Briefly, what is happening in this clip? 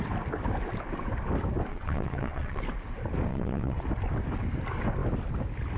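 Strong wind blowing on the microphone, a loud, low, gusting rumble, over water splashing against an inflatable kayak.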